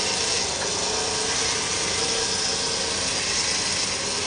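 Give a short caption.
Homebuilt robot's arm gear motors whirring and grinding steadily as the arms move through a sequence.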